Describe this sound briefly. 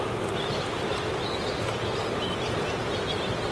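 Small birds chirping in short high calls, scattered over a faint steady outdoor hiss.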